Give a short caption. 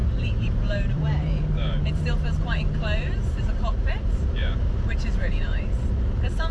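McLaren 570S Spider's twin-turbo V8 running under way with the roof down, over steady wind and road noise.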